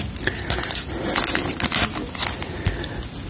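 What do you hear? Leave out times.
Foil wrapper of a Pacific Adrenaline hockey card pack being torn open and crinkled by hand.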